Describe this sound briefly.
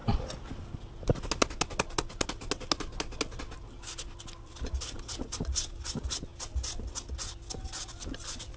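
A large kitchen knife striking rapidly into a hand-held green papaya, shredding it for papaya salad: a dense run of crisp taps with a few short pauses.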